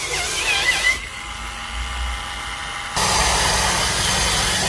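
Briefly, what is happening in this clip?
Upholstery extractor running as its clear hand tool is drawn over a wet fabric car seat: a steady suction hiss over a low motor hum.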